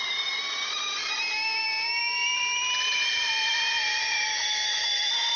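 Several stovetop kettles whistling together at the boil: a loud, steady chord of high whistle tones that slowly creep up in pitch, with a lower tone joining about a second in.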